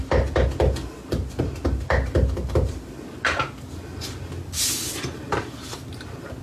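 A black ink pad tapped repeatedly onto a clear photopolymer stamp to ink it: light, quick taps, about four a second, for about three seconds. Then a click and, about four and a half seconds in, a short rustle of paper being moved.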